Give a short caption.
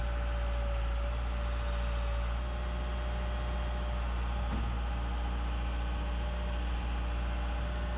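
Backhoe engine running steadily, with a steady higher whine over its low hum and a couple of sharp knocks.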